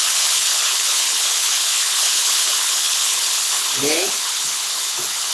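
Chili paste frying in hot oil in a wok, a steady sizzling hiss.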